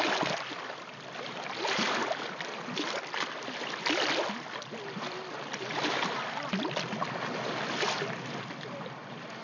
Lithuania - Lagoon Coast
Recordist: Raimonda Diskaitė
Description: At the start of the north pier, on the coast of the lagoon. Waves crashing, duck sounds and people talking in the distance. Recorded with ZOOM H2N Handy Recorder.
Nida, Lithuania